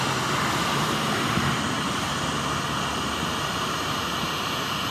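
Steady static hiss from a ghost box app playing through a smartphone speaker, even and unbroken.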